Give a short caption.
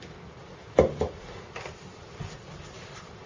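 A wooden spoon stirring caster sugar into crumbly rubbed-in flour and butter in a plastic mixing bowl: scattered soft knocks and scrapes.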